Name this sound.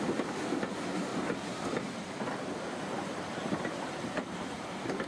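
steam train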